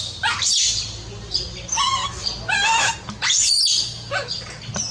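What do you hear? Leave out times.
A baby macaque crying in distress.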